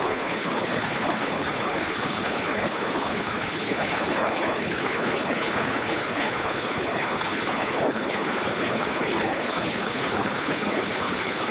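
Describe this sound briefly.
Electric motor and spinning propeller of a Volantex Phoenix 1600 RC motor glider under power, heard from an onboard camera: a steady high whine that wavers slightly in pitch over a loud, even rush of propeller and wind noise.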